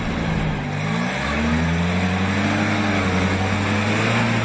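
UAZ off-road truck's engine driving through deep mud and water. It rises in pitch about a second in, then holds a steady pull.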